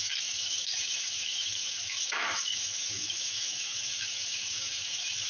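Boneless chicken breasts sizzling steadily in hot oil and sauce in a frying pan, with one short, louder burst of noise about two seconds in.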